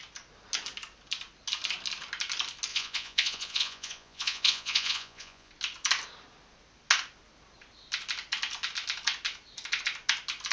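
Computer keyboard typing in quick runs of keystrokes broken by short pauses, with a few single, sharper key strikes in the second half.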